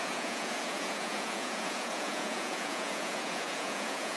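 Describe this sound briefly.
Fast, shallow mountain river rushing through whitewater rapids over rocks: a loud, steady gushing.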